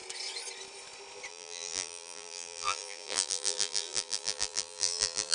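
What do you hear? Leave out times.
Kitchen knife slicing a cucumber on a plastic cutting board.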